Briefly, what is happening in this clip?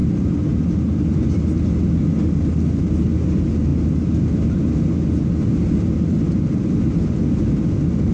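Steady low rumble of a jet airliner's engines and airflow, heard from inside the passenger cabin.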